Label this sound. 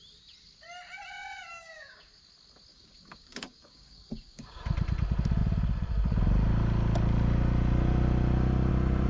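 scooter engine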